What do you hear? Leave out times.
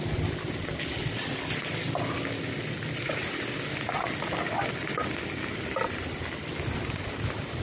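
Garlic fried rice sizzling steadily in a large metal wok over a wood fire.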